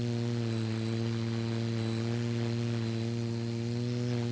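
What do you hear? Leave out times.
Multirotor camera drone's motors and propellers humming steadily, heard from the drone's own camera.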